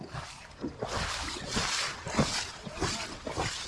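Water splashing in short, irregular bursts: a hooked brown trout thrashing at the surface while it is played on light spinning tackle.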